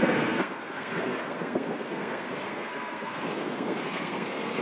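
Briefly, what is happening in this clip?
Southwest Airlines Boeing 737's jet engines on final approach, a steady rumble and whine that grows louder as the plane nears.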